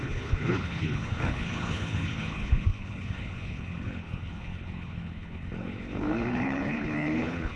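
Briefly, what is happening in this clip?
Motocross dirt bike engine revving hard and easing off again and again as the rider works the throttle and shifts through the turns and straights.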